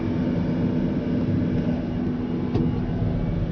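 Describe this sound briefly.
John Deere 9RX 640 track tractor's diesel engine running steadily under load while pulling a tillage tool.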